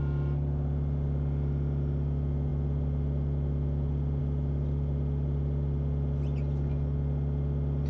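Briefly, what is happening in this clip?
Kubota mini excavator's diesel engine running steadily while its grapple lifts and swings logs. The engine note briefly drops in pitch a few times as the hydraulics are worked.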